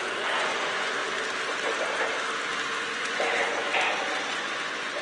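O-scale Lionel model freight cars rolling past on three-rail track: a steady, loud rolling noise of wheels on the rails, with a few short louder sounds mixed in.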